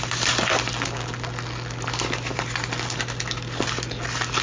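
Wrapping crinkling with irregular crackles as fingers pick at a taped, cracker-style wrapped package.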